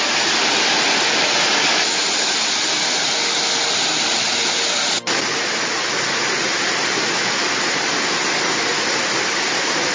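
Prut Waterfalls pouring down a high rock face: a steady rush of falling water, with a fair flow. The sound drops out for an instant about halfway through.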